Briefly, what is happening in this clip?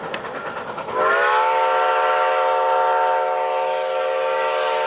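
Steam locomotive's chime whistle blowing a chord of several notes at once.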